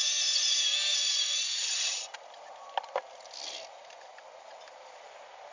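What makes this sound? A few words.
bandsaw mill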